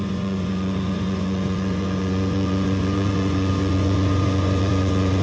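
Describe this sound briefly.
Massey Ferguson 5S.145 tractor running steadily under load, driving a John Deere 946 MoCo disc mower-conditioner through alfalfa: a loud, even engine drone.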